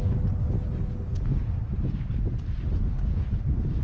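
Wind buffeting an outdoor camera microphone: a loud, gusting low rumble.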